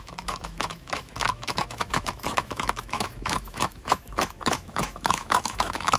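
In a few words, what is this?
horse hooves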